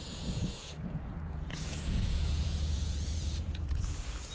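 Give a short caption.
Aerosol spray-paint can hissing.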